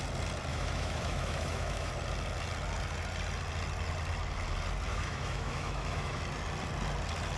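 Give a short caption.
Heavy engine of large machinery running steadily.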